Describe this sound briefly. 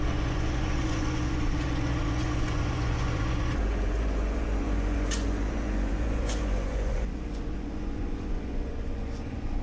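Compact diesel tractor engine, a John Deere 1025R's, running steadily.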